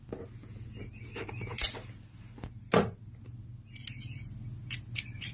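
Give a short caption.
ElitEdge out-the-front automatic knife's spring mechanism clicking as the knife is reset: sharp metallic snaps as the slider is worked and the blade fires and locks. About a dozen loud snaps come at irregular intervals, with quicker runs of fainter ticks in between.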